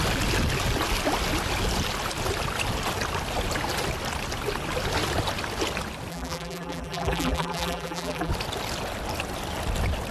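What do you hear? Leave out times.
The steady rush of a shallow, rippling river.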